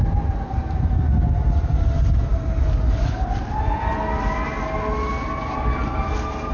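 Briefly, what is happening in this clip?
Distant siren wailing: a single tone that slowly falls in pitch.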